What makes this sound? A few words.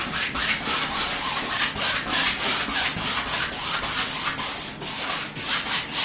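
paintbrush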